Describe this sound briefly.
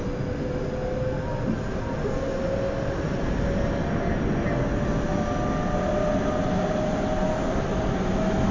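Tobu 9050 series electric train running: a steady rumble of wheels on rail with a motor whine that rises slowly in pitch.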